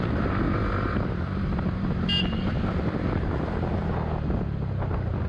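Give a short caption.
A motorcycle running at road speed, its engine note under road and wind noise.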